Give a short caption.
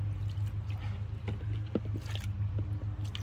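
Gloved hands squishing and pushing soaked raw wool fleece down into a tub of water, with splashing and trickling as a garden hose fills the tub, over a steady low hum.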